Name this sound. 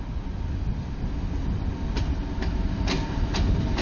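diesel locomotive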